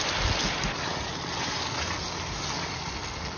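Thick tomato stew cooking in an enamelled cast-iron pot while a spoon stirs it: a steady, soft hiss of frying and bubbling.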